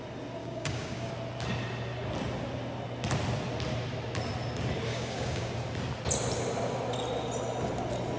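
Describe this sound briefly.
Basketballs bouncing on a hardwood court floor: scattered single thuds at uneven intervals, over a steady low hum.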